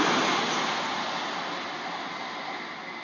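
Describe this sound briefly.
Double-deck Transilien commuter train of VB2N coaches passing close by on electrified track.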